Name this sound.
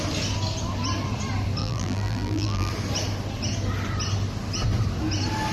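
bird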